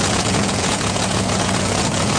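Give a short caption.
Supercharged nitro-burning V8 of a fuel altered drag car idling steadily, the loud even cackle of a nitro engine at rest.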